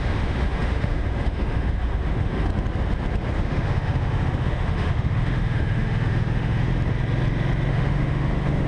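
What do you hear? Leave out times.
Cruiser motorcycle running at a steady road speed, its engine hum mixed with wind rushing over the microphone.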